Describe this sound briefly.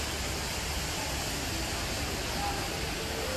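The Rain Vortex, the world's tallest indoor waterfall, pouring steadily into its pool: a constant, even rushing of falling water.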